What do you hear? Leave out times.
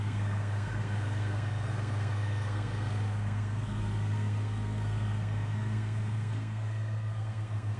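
Massey Ferguson 6180's six-cylinder diesel engine with a straight-pipe exhaust, running steadily under load while mowing, heard from inside the cab.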